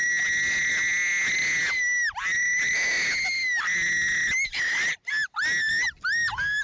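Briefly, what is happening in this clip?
Two girls screaming over and over on a Slingshot reverse-bungee thrill ride.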